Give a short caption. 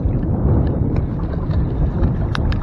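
Shoreline wind and water noise.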